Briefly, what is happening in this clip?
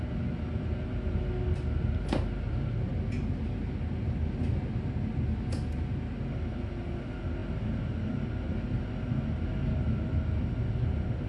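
Train rolling slowly into a terminus platform, heard from the front cab.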